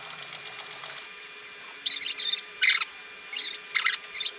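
Pepper humanoid robot's motors whirring in a series of short, high-pitched, chirp-like bursts as it rolls forward and moves its arms. The bursts start about two seconds in.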